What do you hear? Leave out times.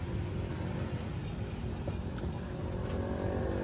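Small motorbike engines running close by, a steady low rumble.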